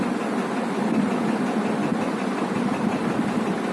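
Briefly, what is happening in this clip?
A steady mechanical whirring drone, like a small motor running, holding even throughout with no strong single events.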